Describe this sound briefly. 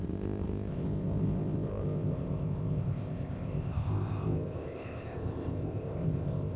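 Motocross dirt bike engines racing, the pitch rising and falling over and over as the throttle is opened and closed around the track.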